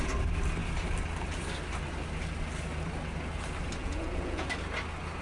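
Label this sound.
truck engine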